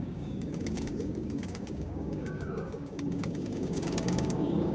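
Domestic pigeons cooing, a low continuous coo throughout. Two runs of rapid clicks, one about half a second in and another shortly before the end.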